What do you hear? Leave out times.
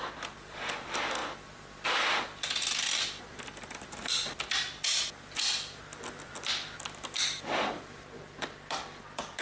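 Small magnetic balls clicking and snapping together as strips of them are pushed into place by hand: irregular sharp clicks.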